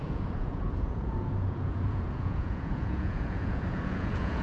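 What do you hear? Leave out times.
Road traffic passing along a city street, a steady wash of tyre and engine noise.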